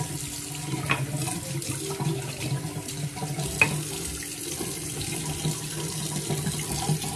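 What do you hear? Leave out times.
Bathroom tap running into a sink while cold water is splashed on the face, a rinse after the shave.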